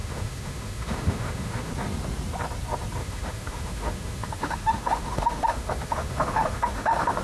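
Cotton swab wet with alcohol scrubbing around the pins of a surface-mount microprocessor on a circuit board, cleaning off the excess solder flux: faint, squeaky scratching. It is sparse at first and turns into a quick run of short squeaks from about halfway through.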